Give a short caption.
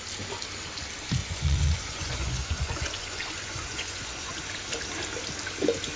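Bathroom tap running into a washbasin while hands are rubbed and washed under the stream.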